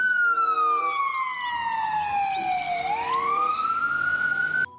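Ambulance siren wailing. Its pitch falls slowly for about three seconds, rises again, and then cuts off abruptly near the end.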